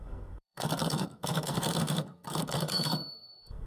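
Typewriter keys clattering in three quick runs, with a bell dinging briefly during the last run.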